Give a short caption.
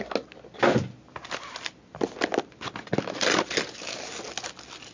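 Wrapping and cardboard packaging of Panini Prizm Draft Picks hobby card boxes being torn open and crinkled by hand, in irregular rustles and sharp crackles.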